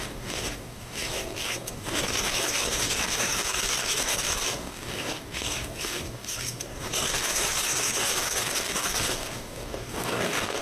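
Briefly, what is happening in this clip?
Hands squeezing and crushing soft gym chalk powder.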